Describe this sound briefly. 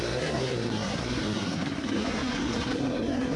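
Dirt bike engine under way.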